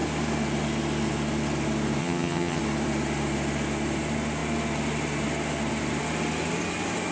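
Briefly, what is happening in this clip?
Engine of a piece of construction equipment running as it drives along a dirt track, heard from the operator's seat.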